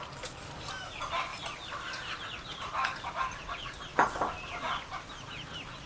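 Chickens clucking, with a dense run of short, high, falling peeps, and one sharp clink about three and a half seconds in.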